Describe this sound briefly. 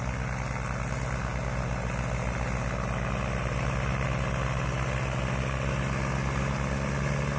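Diesel tractor engines, a Massey Ferguson 241 among them, running hard under heavy load as they haul an overloaded sugarcane trolley through mud.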